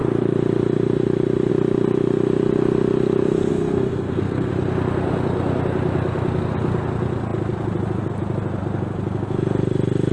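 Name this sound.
motorcycle engine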